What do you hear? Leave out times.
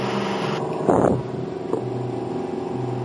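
Airbrush compressor running steadily, with the hiss of air through the airbrush coming and going in spells as the trigger is worked.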